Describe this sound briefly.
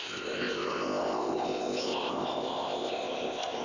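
A flowing stream: a steady rush of running water that swells and eases slightly, with a few faint clicks.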